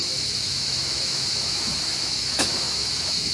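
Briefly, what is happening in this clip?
A small boat's outboard motor running slowly with a steady low hum, under a steady high-pitched buzz.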